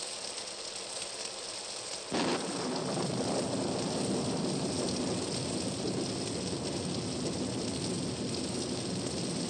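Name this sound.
thunder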